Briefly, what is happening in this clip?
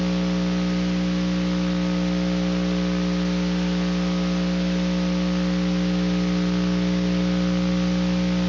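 Steady electrical hum with hiss.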